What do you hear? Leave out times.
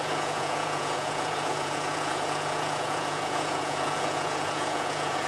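Whirlpool AWM5145 front-loading washing machine on its spin cycle: the drum and motor run with a steady hum.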